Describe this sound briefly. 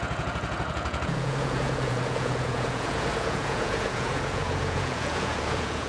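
Engine of a river passenger launch running steadily, heard from inside the cabin, with water noise.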